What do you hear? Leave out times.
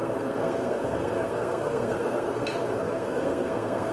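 Pan of marinated pork pieces and onion rings bubbling and sizzling steadily, with a few small pops.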